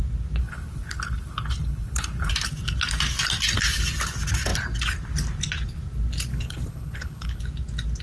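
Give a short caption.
Gum chewing: soft, irregular wet clicks and smacks of the mouth.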